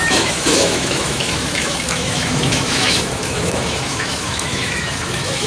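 Steady rush of water, with a few faint clicks.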